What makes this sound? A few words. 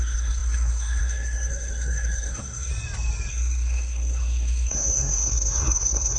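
insects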